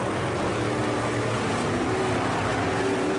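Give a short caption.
Several dirt-track modified race car engines running hard in a pack, loud and continuous, their overlapping notes rising and falling.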